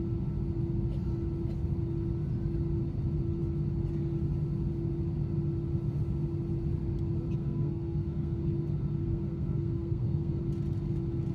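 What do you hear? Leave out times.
Airbus A320-214's CFM56-5B engines at low taxi thrust, heard from inside the passenger cabin as a steady hum with a constant tone over it.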